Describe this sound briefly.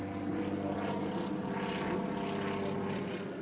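Boeing Stearman biplane's radial engine and propeller running through an aerobatic display, the engine note rising and falling as the plane manoeuvres.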